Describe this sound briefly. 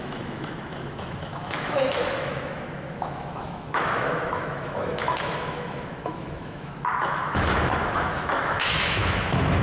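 Table tennis ball clicking back and forth off rubber paddles and the table through several rallies.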